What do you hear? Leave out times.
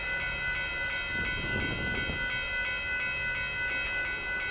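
Railroad grade-crossing warning bell ringing in a steady, rapid pulse while the gates are down, over the low sound of rail traffic.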